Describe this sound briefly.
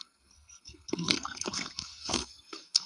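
Close-miked chewing of a soft paste eaten from a spoon.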